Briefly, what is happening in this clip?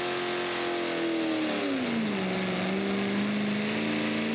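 Chevrolet S-10 pro stock mini pulling truck's engine running at full throttle through open zoomie exhaust stacks while dragging the weight-transfer sled.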